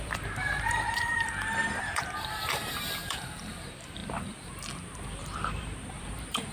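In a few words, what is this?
rooster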